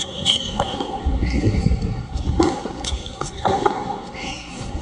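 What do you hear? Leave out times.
Tennis baseline rally on a hard court.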